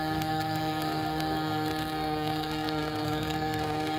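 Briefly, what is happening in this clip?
Pulsed MIG welding arc from an Everlast PowerMIG 253 DPi in pulse mode at 200 amps, running .035 wire under 92/8 argon-CO2 with the voltage trim at −3 to shorten the arc. The arc gives a steady, even buzz at a fixed pitch with a crackling hiss underneath.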